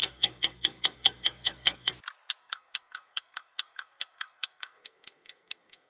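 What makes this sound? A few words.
clock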